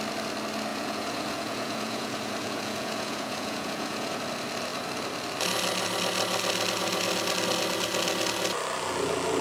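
Cordless jigsaws cutting poplar plywood, the motor and reciprocating blade running steadily. The sound changes abruptly twice, getting louder and brighter about five seconds in.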